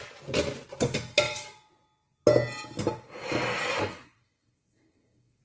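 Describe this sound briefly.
Tap water running into a stainless steel pot in a sink.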